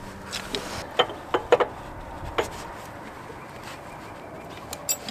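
Sharp metal clicks and knocks as the PTO stub shaft of a John Deere 6125 tractor is worked by hand back into its housing, which is not sliding in easily. There is a cluster of clicks between one and three seconds in and one more near the end, with a low hum that stops about a second in.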